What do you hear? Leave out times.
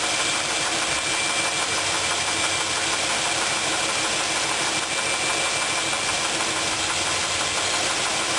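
V8 engine idling with a steady, rapid knock from the number 2 cylinder, the sign of a spun connecting-rod bearing.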